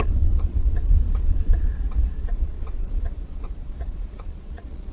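Car's indicator flasher ticking evenly, about three to four clicks a second, over the low rumble of the car rolling in traffic. The rumble fades as the car slows.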